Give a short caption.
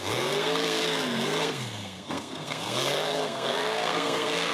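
Formula Offroad hill-climb buggy's engine revving up and down over and over as the throttle is worked.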